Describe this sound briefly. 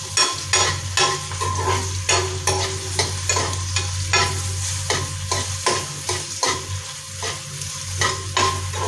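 Onion slices, garlic and cashews sizzling softly in a frying pan over a gas flame.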